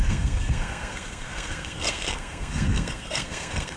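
Footsteps through long grass, with wind rumbling on the microphone and a few short brushing sounds around the middle.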